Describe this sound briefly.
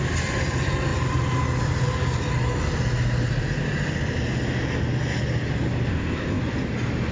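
Canadian National freight train's two diesel locomotives approaching with their engines droning, the air horn sounding three blasts.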